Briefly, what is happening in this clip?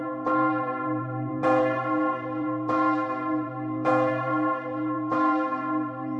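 Several church tower bells ringing together.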